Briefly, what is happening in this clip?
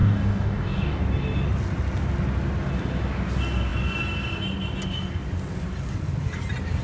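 Road traffic rumbling steadily, with vehicle horns tooting several times.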